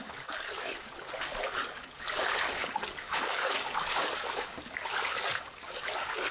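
Floodwater splashing and churning in uneven surges as a person wades through it, pushing a small plastic boat whose hull slides through the water.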